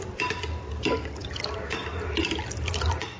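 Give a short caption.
Metal spoon stirring a liquid sauce in a glass bowl.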